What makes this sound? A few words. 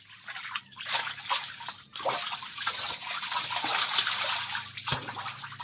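water splashing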